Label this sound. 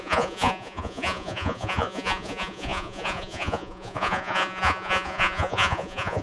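dog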